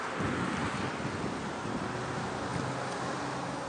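Steady roadside traffic noise: an even rush of passing traffic with a faint low hum underneath.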